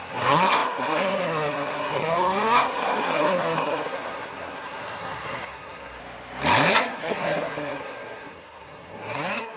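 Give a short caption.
Corvette Grand Sport's 6.2-litre V8 idling and free-revved in a series of blips, each rising quickly in pitch and falling back to idle.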